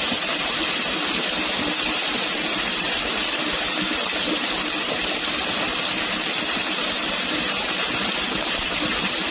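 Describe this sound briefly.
Falling water splashing in a steady, unbroken rush, loud and even throughout.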